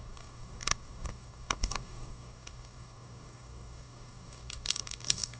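Fingers picking at the plastic tab on a clear plastic iPod box: a few separate sharp plastic clicks, then a quick run of crinkling clicks near the end as the tab starts to come free.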